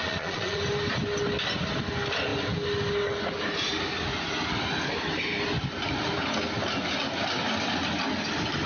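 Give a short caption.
Hitachi hydraulic excavator working: its diesel engine runs steadily under load with a whine that comes and goes. Scattered knocks and thuds come from the bucket working soil into a dump truck.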